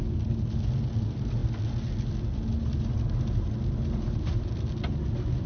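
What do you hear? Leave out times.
Car cabin noise while driving on a dirt road: a steady low rumble of tyres and engine, with a few faint ticks.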